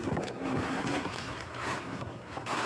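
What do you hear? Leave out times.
Inflatable plastic air-column packaging rustling and scraping against a cardboard box as it is worked out, with many small clicks and taps and one sharper knock late on.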